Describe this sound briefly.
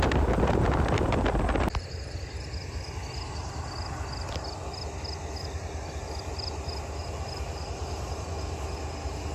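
Diesel freight train passing.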